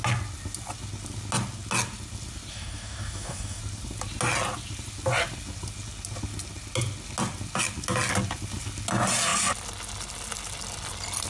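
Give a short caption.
A metal spoon stirring minced pork through simmering coconut milk in a nonstick saucepan: irregular clicks, knocks and scrapes of the spoon against the pan over a low, steady bubbling hiss.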